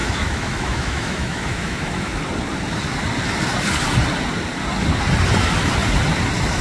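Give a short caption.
Small surf breaking and washing through the shallows in a steady rush, with wind rumbling on the microphone.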